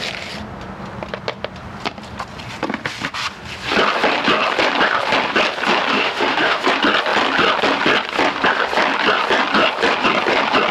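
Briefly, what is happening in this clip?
Cast 9mm bullets rattling inside a plastic tub of powder coat as it is shaken hard by hand to coat them.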